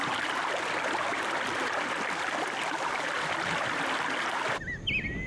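A river rushing over rocks, a steady noise of flowing water that cuts off suddenly about four and a half seconds in. A few short whistled bird chirps follow over a low rumble.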